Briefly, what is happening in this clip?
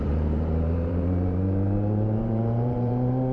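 2022 Kawasaki Z900's 948 cc inline-four engine pulling under acceleration.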